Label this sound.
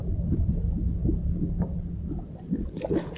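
trolling motor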